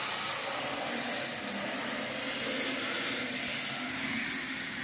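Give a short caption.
Model steam train running on the layout.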